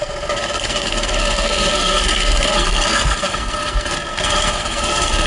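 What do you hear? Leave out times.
Mini bike's small engine running at a steady idle-like hum, its pitch unchanging.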